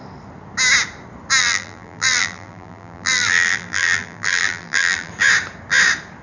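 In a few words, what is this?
crow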